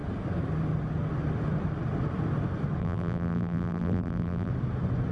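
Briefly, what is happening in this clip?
Mitsubishi Lancer Evolution X's turbocharged four-cylinder engine heard from inside the cabin during a hard acceleration pull.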